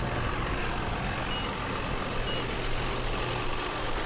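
John Deere 7730 tractor's six-cylinder diesel running steadily under a broad hiss. Two short high beeps sound about a second apart.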